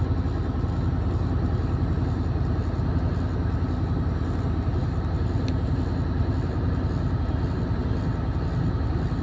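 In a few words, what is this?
truck engine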